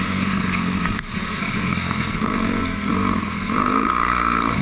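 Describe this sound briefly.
2006 Honda CRF250R's single-cylinder four-stroke engine under way on a dirt trail, its pitch climbing and dropping again and again as the throttle is worked and gears change.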